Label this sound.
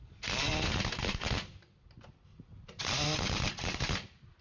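impact wrench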